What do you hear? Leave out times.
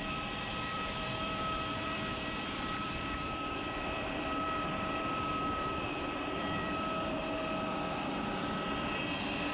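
Steady whine and rush of jet aircraft turbines on an airport apron: a broad roar with several high steady tones held over it.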